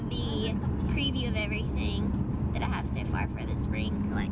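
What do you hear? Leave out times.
A woman talking inside a car, over the car's steady low cabin rumble.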